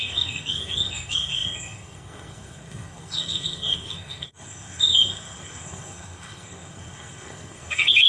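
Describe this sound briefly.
Javan grey-throated white-eye (opior Jawa) singing.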